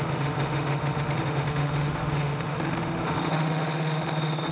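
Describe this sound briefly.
Quadcopter's electric motors and propellers running steadily in flight, heard from on board the craft: an even hum with a thin high whine that comes and goes.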